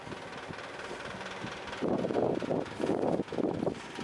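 Wind buffeting the camera's microphone while riding, a quieter rush at first, then louder, uneven low rumbling gusts from about halfway through.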